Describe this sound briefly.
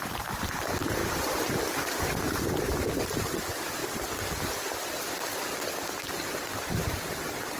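Hail and rain falling steadily on pavement and street: a hiss dotted with many small sharp ticks.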